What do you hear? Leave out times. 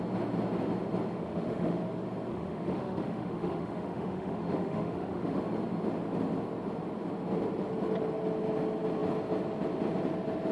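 Steady engine and road noise of a vehicle driving along, heard from inside the cab, with a faint engine hum that drifts slowly in pitch.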